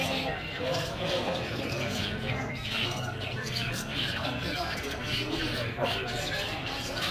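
Long-tailed shrike (cendet) singing a continuous, varied stream of harsh squawks and short chirps, with other birds and people talking in the background.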